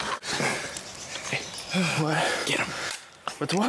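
Short bursts of a voice calling out, with a few sharp clicks in between.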